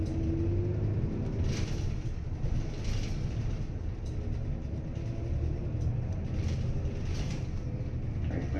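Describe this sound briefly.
City bus engine idling under a steady low rumble, heard from inside at the front.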